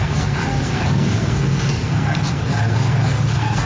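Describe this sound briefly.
Graphite pencil scratching on paper while sketching a figure's outline, over a steady low hum.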